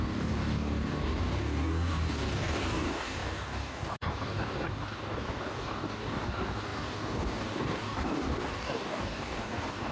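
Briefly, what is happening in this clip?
Wind buffeting a helmet-mounted phone's microphone on a moving motorcycle, over the bike's engine running.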